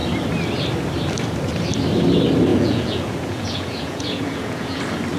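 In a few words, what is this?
birds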